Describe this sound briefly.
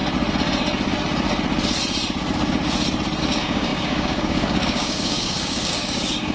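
Homemade engine-driven circular saw bench running steadily.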